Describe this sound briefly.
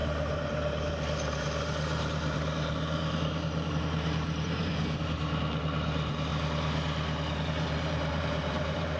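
Cat Challenger MT865B tracked tractor's 510 hp Caterpillar C18 diesel running steadily under load while it pulls a Super Simba press disc cultivator through stubble.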